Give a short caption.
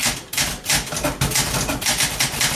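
1967 Olympia SM9 manual typewriter being typed on.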